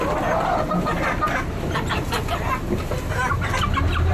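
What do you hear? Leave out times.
A flock of chickens clucking and calling on and off as they feed, with many short, sharp taps of beaks pecking at feed on concrete.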